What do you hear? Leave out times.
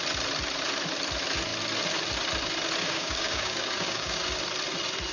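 Straight-stitch sewing machine stitching cloth at speed.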